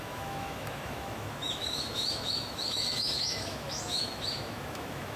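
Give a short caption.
A small songbird chirping.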